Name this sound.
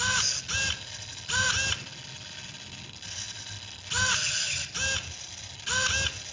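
drawing robot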